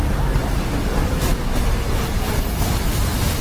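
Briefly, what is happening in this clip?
Fountain jets splashing into a shallow pool: a steady rush of falling water.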